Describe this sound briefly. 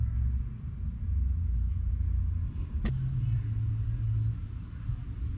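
Outdoor background: a steady high-pitched tone under a low rumble that swells and fades.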